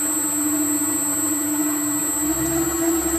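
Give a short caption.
Electric motor driving the worm-drive gearbox and crank of a home-built powered lathe slotter, running smoothly with no load as the ram strokes back and forth.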